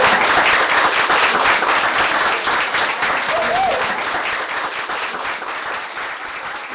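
A small roomful of people applauding, with a voice briefly calling out twice. The applause fades out gradually toward the end.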